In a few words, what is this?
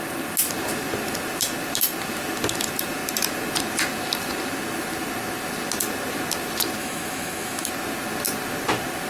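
lock pick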